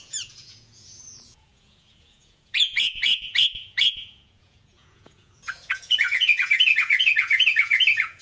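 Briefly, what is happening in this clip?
Yellow-vented bulbul (trucukan) calling in short runs of quick, repeated chirps, with abrupt breaks between the runs.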